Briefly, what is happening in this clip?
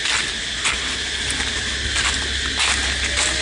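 Cicadas droning steadily.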